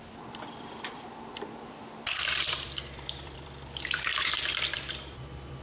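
Curds and whey poured from a slow-cooker crock into a mesh strainer, splashing in two bursts, as the whey is drained off the homemade cottage cheese.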